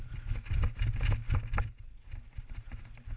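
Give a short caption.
Mountain bike rattling and clattering over a rough dirt singletrack, heard from a camera mounted on the bike, with wind rumbling on the microphone.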